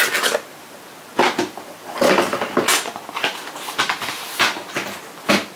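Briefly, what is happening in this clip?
Hands handling Blu-ray packaging: cardboard and paper sliding and rustling in irregular bursts, broken by sharp clicks and knocks from plastic disc cases.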